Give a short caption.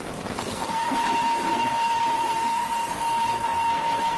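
A passenger train running, heard from on board.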